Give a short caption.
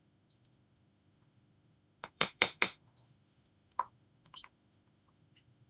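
Spatula and tahini tub knocking against a ceramic mortar as tahini paste is scraped off into it: quick clusters of three or four sharp clinks, with single clinks between.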